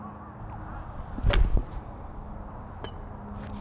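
Golf iron striking a ball off turf: a faint swish of the downswing, then one sharp crack of impact about one and a half seconds in, followed by a softer knock.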